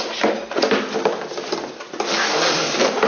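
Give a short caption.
Cardboard box and plastic packaging handled while an RC truck is unpacked: irregular rustling and scraping with many small knocks and clicks as parts are lifted out and set down.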